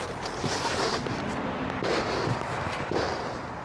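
Scattered light knocks and scuffs from a large cardboard bike box being handled as it is opened.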